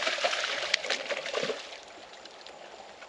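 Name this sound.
fish splashing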